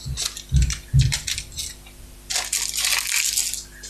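Hobby knife trimming clear cellophane tape around a balsa tail fin, with a few soft knocks on the cutting mat in the first second or so. The trimmed-off tape then crinkles loudly as it is pulled away, from about two and a half seconds in until near the end.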